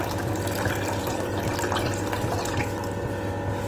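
Water being poured into chicken stock, the splashing pour thinning out about three seconds in.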